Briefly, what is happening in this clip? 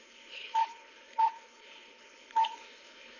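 Mobile phone keypad beeps: three short key-press tones of the same pitch, unevenly spaced, as the handset's menus are stepped through. Faint steady hiss behind them.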